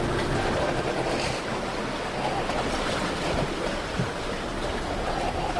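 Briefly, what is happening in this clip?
Steady rush of sea and wind aboard a sailboat under way, with wind on the microphone.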